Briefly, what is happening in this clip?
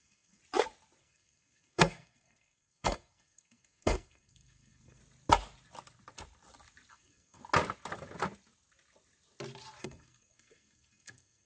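Machete blade chopping into bamboo poles.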